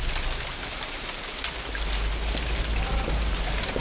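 A steady rain-like hiss with scattered small crackles and clicks over a low rumble, as the tail of a deep boom fades out at the start.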